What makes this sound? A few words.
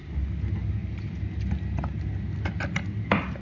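frying, mortar and pestle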